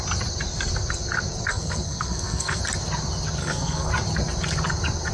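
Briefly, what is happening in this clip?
Crickets chirring steadily.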